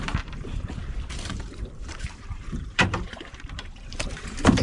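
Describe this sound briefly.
Steady low rumble of an outrigger fishing boat at sea, with wind on the microphone and scattered knocks and splashes as a fishing line is worked over the side.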